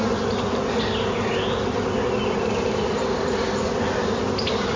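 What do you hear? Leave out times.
Honey bees buzzing on a brood frame held over an open nuc, a steady hum, with faint short high chirps repeating in the background.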